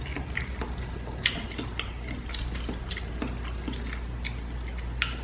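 A person chewing a mouthful of chicken noodle soup with soft noodles, faint mouth noises with a scattering of small clicks.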